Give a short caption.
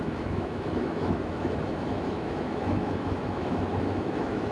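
Steady low road and engine noise of a moving car, heard from inside the cabin.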